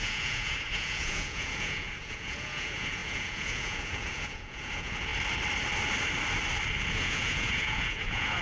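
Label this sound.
wind noise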